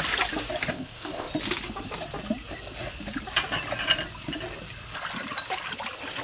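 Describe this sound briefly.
Dishes washed by hand in a plastic basin of water: water sloshing and splashing, with sharp clinks of bowls and plates knocking against each other several times.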